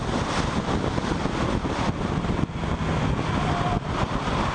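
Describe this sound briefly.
DC2 Honda Integra race car heard from inside the cabin, lapping at speed: the engine runs hard under heavy road and wind noise.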